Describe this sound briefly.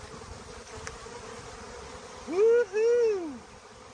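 Honey bee swarm buzzing steadily as loose bees fly around the hive box and tree.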